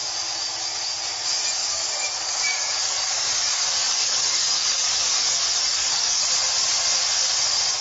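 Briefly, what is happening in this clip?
Band sawmill blade cutting lengthwise through a timber beam: a steady, loud, high-pitched hiss over the faint hum of the saw's drive.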